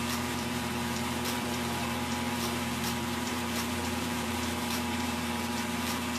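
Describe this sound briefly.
Milling machine spindle running steadily at a constant pitch while a twist drill bores into a metal part.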